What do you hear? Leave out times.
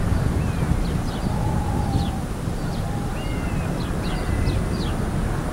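Birds calling in trees: many short, high chirps throughout, with a few lower calls now and then, over a steady low rumble.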